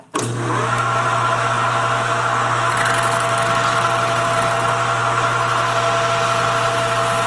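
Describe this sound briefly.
Metal lathe running with the part spinning in a four-jaw chuck while a single-point tool cuts a thread, a steady machine drone with a strong low hum.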